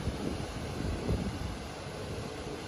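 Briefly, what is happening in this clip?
Electric ride-on vacuum road sweeper running: a steady, even hiss with a faint hum.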